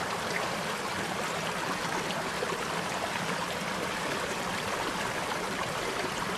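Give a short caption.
Gentle forest stream flowing steadily: an even, unbroken rush of running water.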